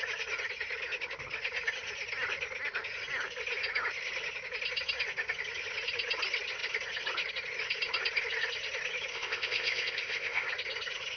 Lacara, Sithonia, Griechenland - Night frogs
night frogs in a pond directly on the sea